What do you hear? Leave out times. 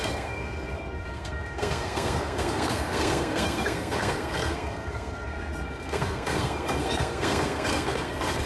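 Freight train rolling past close by.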